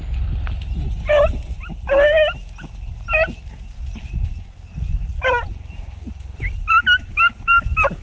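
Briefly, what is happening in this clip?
Beagles baying on a rabbit's trail: a run of short, irregular yelping calls, sometimes overlapping.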